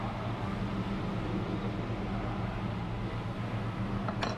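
Steady low machine hum with a hiss over it, and a single short click about four and a half seconds in.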